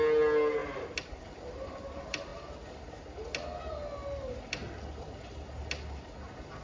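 Cattle mooing: one loud, long moo at the start, then fainter moos that fall in pitch. Through it all a sharp tick repeats about every second and a bit.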